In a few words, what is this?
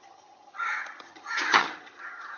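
crow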